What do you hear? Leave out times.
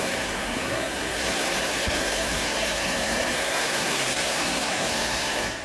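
Stick welder arc crackling and hissing in long runs with brief breaks while joining a steel roof frame.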